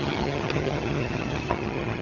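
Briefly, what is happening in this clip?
Road traffic on a city street.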